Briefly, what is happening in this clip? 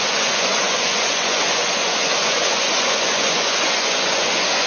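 Muddy floodwater gushing and churning past in a steady rush.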